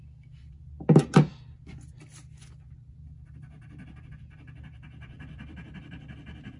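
A phone is set down on a wooden desk with two sharp knocks, followed by a few lighter clicks. Then a pencil scratches on paper for about four seconds, over a low steady hum.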